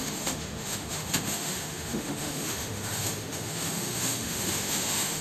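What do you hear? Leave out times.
Clear plastic bag crinkling and rustling as it is peeled off a PC tower case.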